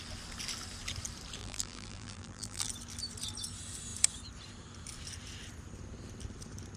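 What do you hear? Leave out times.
A Daiwa Tatula baitcasting reel being cranked as a lure is reeled in, over a steady low rumble. Light ticks are scattered through it.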